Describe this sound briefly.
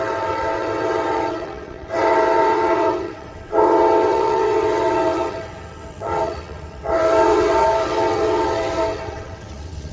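An Amtrak passenger train's multi-chime air horn sounds about nine long and short blasts for the grade crossing, the last one long.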